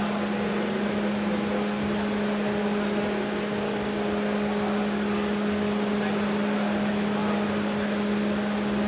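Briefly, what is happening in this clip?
Steady drone of electric fans blowing wind across the basin for the model sailing boats: a constant low hum with an even rush of air, unchanging throughout.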